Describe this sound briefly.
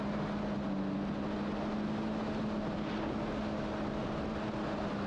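Yamaha GP1800R SVHO jet ski's supercharged four-cylinder engine running at a steady speed, its pitch holding with small dips, over a constant rushing hiss.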